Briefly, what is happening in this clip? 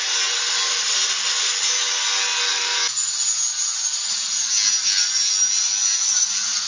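Angle grinder grinding a steel bar held in a vise: a steady high whine with a grinding hiss.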